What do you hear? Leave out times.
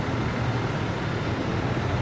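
Busy city street traffic, mostly mopeds and small motorbikes running past, making a steady, even mass of engine and road noise.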